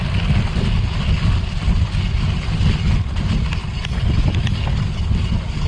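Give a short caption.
Wind rumble buffeting the microphone of a cyclocross bike being raced, with a steady hiss over it and a few faint knocks from the bike.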